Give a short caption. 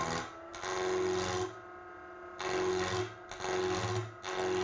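Spindle roughing gouge cutting a spinning wood spindle on a Record Power Coronet Herald lathe.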